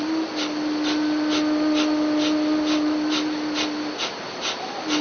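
Kapalbhati breathing: sharp, forceful exhalations through the nose, about two puffs a second, evenly paced. Beneath them a steady low pure tone is held, dropping out about four seconds in and returning near the end.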